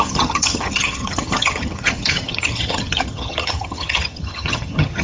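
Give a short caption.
Close-miked eating of barbecued chicken: biting, chewing and tearing the meat by hand.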